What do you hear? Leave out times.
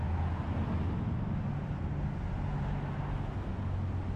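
Street traffic: a steady low rumble of engines with several vehicles passing close by, each a rising and fading swish.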